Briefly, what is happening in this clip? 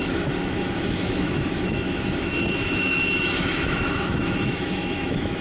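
Jet aircraft engines running: a steady rumble with a thin high whine above it.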